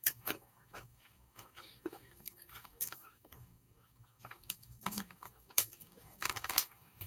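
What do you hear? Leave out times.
Close-up chewing of milk chocolate with almonds: irregular crunching and small clicks as the almonds break between the teeth.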